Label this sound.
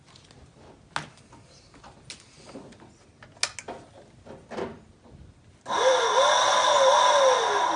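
electric scooter motor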